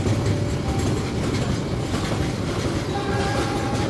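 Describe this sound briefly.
A freight train climbing slowly past a level crossing.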